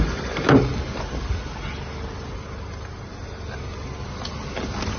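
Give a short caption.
Car doors of a Citroen C4 hatchback being shut and opened.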